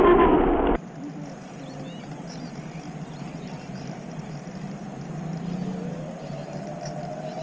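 Bixler 3 RC plane's electric motor and propeller whining loudly through the onboard camera's audio, the pitch falling, then cut off about half a second in. What follows is much quieter, with the same plane's motor heard faintly from the ground in the second half, its whine rising and then falling in pitch as it passes.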